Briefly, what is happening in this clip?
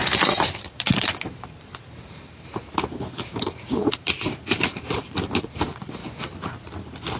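Small hard items such as pens clattering and clicking together while being packed into a canvas bag, with rustling of the bag's fabric. The sounds come in short scattered bursts with quiet gaps.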